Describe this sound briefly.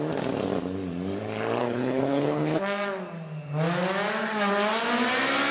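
Rally cars driven flat out on a tarmac stage, one of them a Mitsubishi Lancer Evolution, their engines revving hard and dropping back through gear changes and lifts, with tyres squealing. Several cars pass in turn, and the sound changes abruptly at each cut.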